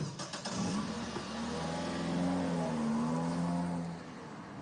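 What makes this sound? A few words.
car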